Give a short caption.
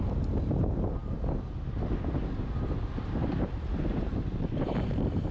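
Wind rushing over a GoPro's microphone as a bicycle rides along a city street, mixed with the noise of car traffic going by.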